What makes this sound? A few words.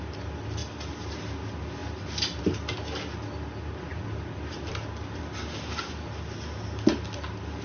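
cardboard box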